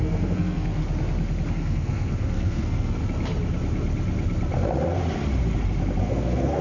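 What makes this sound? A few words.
car engine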